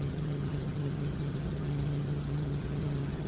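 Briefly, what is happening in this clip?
Helicopter in steady cruising flight: a constant engine and rotor drone with a low, unchanging hum.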